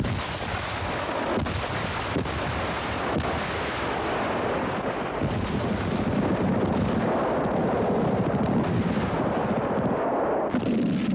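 Battle noise of gunfire and explosions: a sharp blast a little under half a second in, then continuous rumbling with repeated sharp reports.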